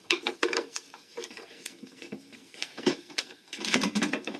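Wooden companionway steps of a sailboat being handled and lifted off: a run of light clicks and knocks, with a louder scrape-and-knock stretch near the end.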